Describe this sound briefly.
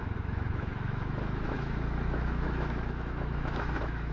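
Motor scooter riding slowly through traffic, its engine running under a steady low rumble of wind on the microphone.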